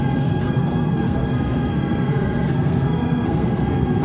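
Airbus A330-200 cabin noise heard from a window seat in flight during the descent: a steady low rush of airflow and engines with a steady high whine over it.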